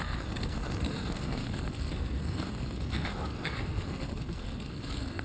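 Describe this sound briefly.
Mountain bike riding fast down a dirt forest trail: a steady rumble of wind on the microphone and tyres rolling over dirt, with a few knocks and rattles from the bike over bumps.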